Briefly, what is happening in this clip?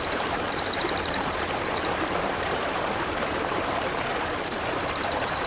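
Crested jay (cililin) calling.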